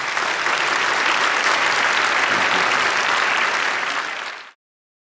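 Large audience applauding: dense, steady clapping from a full hall, which cuts off abruptly near the end.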